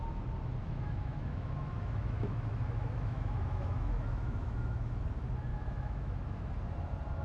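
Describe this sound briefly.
Street traffic: motorbikes and cars running past on the road, a steady low rumble with faint voices scattered through it.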